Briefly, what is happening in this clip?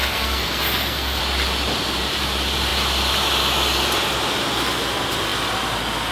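Steady outdoor background noise: a low rumble with an even hiss over it, of the kind that distant road traffic makes.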